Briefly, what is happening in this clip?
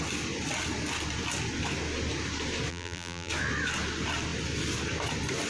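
Metal spoon tapping and scraping on a chapati and plate while chutney and sauce are spread: light, irregular clicks over a steady low hum.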